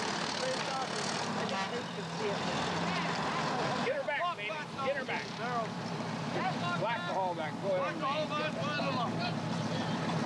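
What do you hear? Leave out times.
Steam donkey yarding engine running steadily while it drags a choked log up the slope on its cable.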